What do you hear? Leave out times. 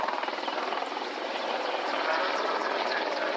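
Mil Mi-24 Hind attack helicopter flying overhead: its twin turboshaft engines and five-blade main rotor make a loud, steady, rapid beat of blade pulses.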